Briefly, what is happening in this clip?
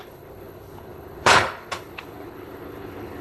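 A 9mm pistol firing about twenty single shots, each a sharp crack with a short echoing tail.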